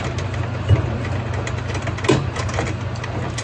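Nut driver turning the small nuts that hold a bill validator in a vending machine door: light metallic clicks and scrapes, with one sharper click about two seconds in. A steady low hum sits underneath.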